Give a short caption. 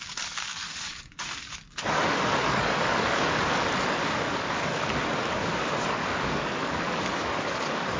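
Irregular crinkling and rustling, as of material being handled, broken by several sudden short gaps.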